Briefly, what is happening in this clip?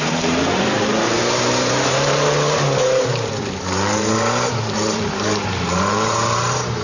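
UAZ-469 off-road engines working in deep mud. First a steady engine note.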